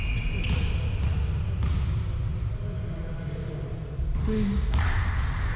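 Basketball game sounds in a large hall: a few ball bounces and short high squeaks of sneakers on the court floor, over a steady low rumble.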